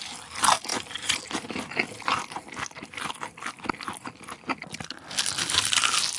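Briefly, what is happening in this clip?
Crispy batter of a fried chicken drumstick crunching as it is bitten into and chewed, a dense run of crackles with louder crunches scattered throughout.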